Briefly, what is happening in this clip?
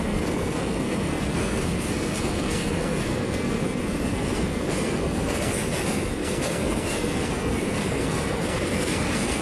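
Two trains passing each other on a steel truss railway bridge: a steady heavy rumble of wheels on rails with rapid clickety-clack over the rail joints.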